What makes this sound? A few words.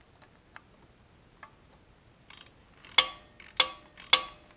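metal clink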